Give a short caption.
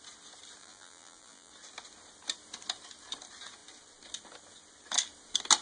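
Scattered light clicks and taps of plastic parts as a Roomba 550's bottom plate and brush guard are handled and fitted back onto its plastic underside.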